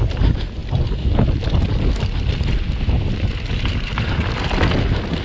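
Wind buffeting the microphone of a camera on a mountain bike rolling fast down a dirt trail. The tyres rumble over the loose, bumpy ground, with frequent small clicks and knocks of the bike rattling.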